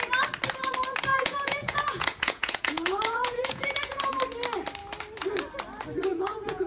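A crowd clapping along, many sharp handclaps that thin out near the end, with a pitched voice through a loudspeaker underneath.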